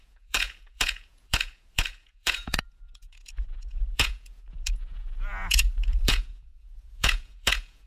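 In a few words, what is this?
pistol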